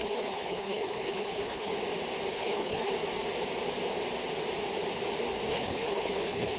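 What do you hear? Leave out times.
Steady, dense buzzing of a large mass of honeybees swarming over the combs and a sheet after being shaken off their frames.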